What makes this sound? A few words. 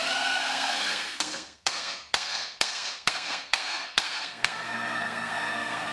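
hammer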